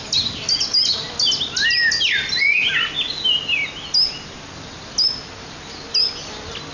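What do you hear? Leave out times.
Several small songbirds chirping and singing in quick, overlapping phrases.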